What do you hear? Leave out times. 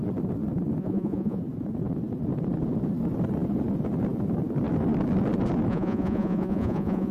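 Wind rushing over the microphone of a camera on a moving road vehicle, with a low engine-and-road rumble underneath.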